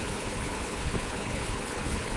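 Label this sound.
background noise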